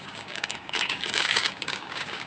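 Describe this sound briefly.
Plastic packet holding a saw chain crinkling and rustling in the hands as it is handled and opened, in a run of irregular short bursts.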